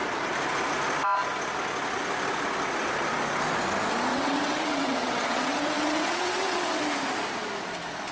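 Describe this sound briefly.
Fire engine's diesel engine running, a steady loud drone.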